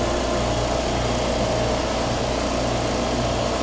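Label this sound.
disc sander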